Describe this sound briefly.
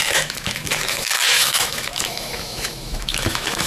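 Small kraft-paper mailing envelope being handled and torn open by hand, paper crinkling and rustling in irregular bursts.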